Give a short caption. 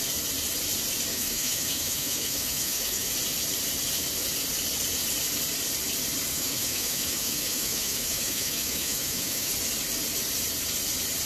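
Kitchen faucet running steadily into a stainless steel sink, an even hiss of water.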